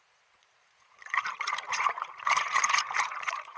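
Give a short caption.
Scuba diver breathing through a regulator underwater.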